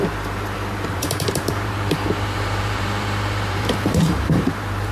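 Light clicks and metallic taps from parts being handled in a steel PC tower case as the mainboard is fitted: a quick flurry of small clicks about a second in and a few louder knocks around four seconds in, over a steady low hum.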